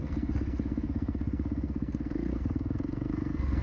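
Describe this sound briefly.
Dirt bike engine running under way on a dirt trail, its pitch rising and falling as the throttle is opened and closed.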